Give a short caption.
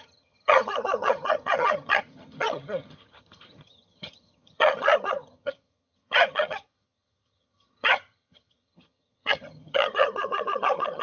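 Several puppies barking in quick runs, the barks overlapping at times, with short pauses between the runs.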